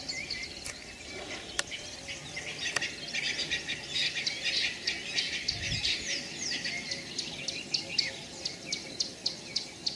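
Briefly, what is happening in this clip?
Mixed wild birdsong, many short chirps and whistles overlapping.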